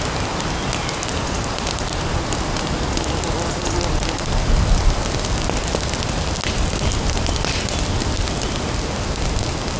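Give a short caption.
Small wood campfire crackling with scattered sharp pops.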